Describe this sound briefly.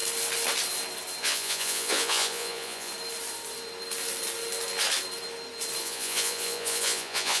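Shark upright vacuum running with a steady motor hum while its brushroll sucks up small pieces of cardboard from carpet, the debris rattling and crunching through the head in scattered clicks.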